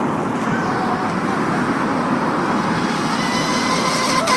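28-inch lipo-battery electric RC speedboat running at speed across the water some way off: a steady rushing of its motor and spray.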